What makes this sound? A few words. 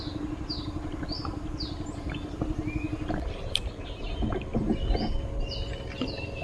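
birds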